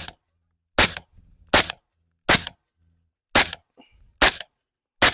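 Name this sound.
rifle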